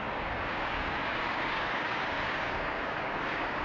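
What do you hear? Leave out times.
Airbus A380 airliner's four jet engines on final approach with landing gear down.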